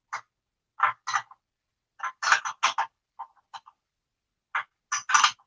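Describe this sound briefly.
Short, irregular clicks and knocks, about a dozen, as hands work on a belt-driven sprayer pump's head.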